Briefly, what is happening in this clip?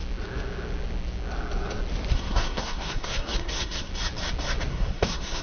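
Stiff bristle brush scrubbing and blending wet oil paint across a canvas in many quick back-and-forth strokes, each stroke a dry, scratchy rub.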